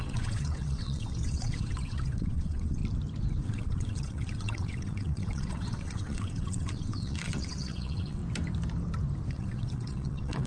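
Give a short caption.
Water trickling and lapping against a kayak hull under a low steady hum, with scattered sharp clicks and taps from handling a baitcasting reel and rigging a soft-plastic lure.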